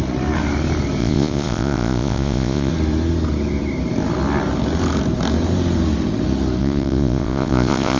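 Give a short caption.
Sport motorcycle engines revving, their pitch rising and falling over and over.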